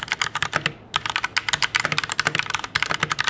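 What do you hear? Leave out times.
Steady, fast typing on a Royal Kludge G68 mechanical keyboard with linear RK red switches: a continuous run of keystroke clacks, broken only by short pauses. The stabilizers are lubed, and the stabilizer wires make little noise.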